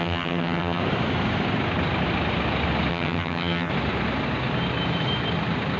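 Steady loud road traffic: a coach bus's engine running as it drives past, with cars and motorcycles going by on the road.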